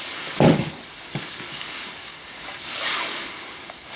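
Motocross boot set down on a floor: one heavy thump about half a second in, a lighter knock a moment later, then a soft rustle near three seconds.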